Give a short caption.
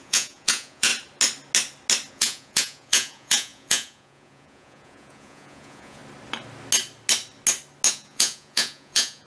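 A hand-forged steel cross-peen hammer head being driven onto its hickory handle by rapping the assembly on the anvil.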